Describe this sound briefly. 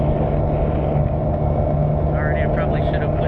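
Benelli TRK 502's parallel-twin engine and exhaust running at a steady cruise, a constant engine drone that holds one pitch throughout, under wind noise on the microphone.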